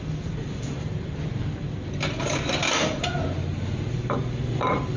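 Ceramic dishes clattering for about a second as a plate is handled, followed by two sharp knocks near the end.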